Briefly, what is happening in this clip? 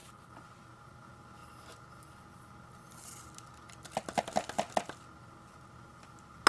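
Small white ceramic bowl clinking and knocking as it is handled and tipped over a paper instant-noodle cup.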